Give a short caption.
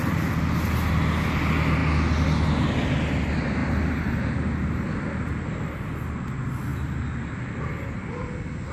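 Road traffic.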